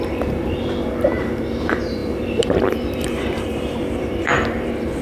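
Eating sounds: fingers working rice on a steel plate and chewing, with a few short clicks and clinks, the loudest about four seconds in, over a steady low hum.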